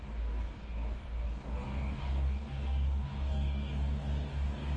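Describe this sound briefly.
SA108 diesel railcar pulling away from the platform.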